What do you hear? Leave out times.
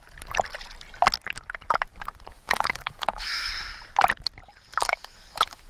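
Water sloshing and gurgling around an underwater camera.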